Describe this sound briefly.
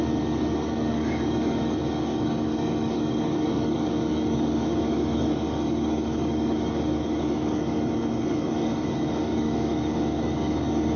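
Cabin noise of a Boeing 737-700 in flight, heard from a window seat over the wing: the CFM56-7B turbofan engines and airflow making a steady drone with several held humming tones, unchanging throughout.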